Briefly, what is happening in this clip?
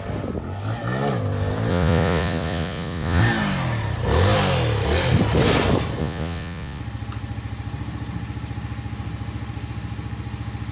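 Tao Tao Hellcat 125 motorcycle's 125cc single-cylinder four-stroke engine revving up and down repeatedly as the bike is ridden.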